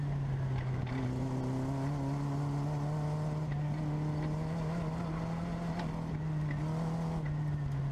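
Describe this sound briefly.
1962 Triumph TR4's four-cylinder engine driven hard on an autocross course, heard from the open cockpit. The revs climb and fall again and again as the driver accelerates, lifts and shifts.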